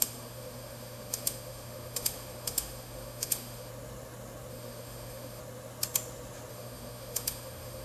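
Computer mouse clicking: about nine sharp clicks at uneven intervals, most a quick double tick, over a steady low hum.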